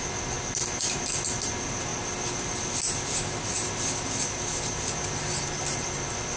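Small scattered clicks and taps of a screwdriver and copper wire against a metal keyless lamp socket as the wire is wound onto a terminal screw, in clusters about half a second in, around two and a half to three and a half seconds in, and near the end.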